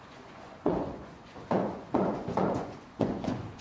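Footsteps of a bowler's run-up on the artificial-turf floor of an echoing indoor cricket net hall: about five heavy thuds over three seconds as he runs in to deliver with a sidearm ball thrower.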